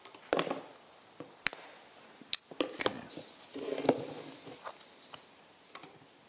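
Needle-nose pliers working split pins out of a cast Fiat brake caliper: a string of about half a dozen sharp metallic clicks and knocks, with a short scrape of the caliper being turned over a little past the middle.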